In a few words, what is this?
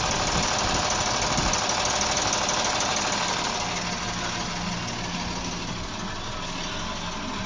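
truck engine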